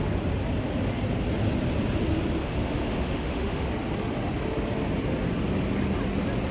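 Steady city street noise: a dense, even wash of traffic with a low rumble underneath and no single sound standing out.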